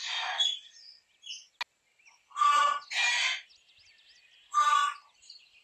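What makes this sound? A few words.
rooster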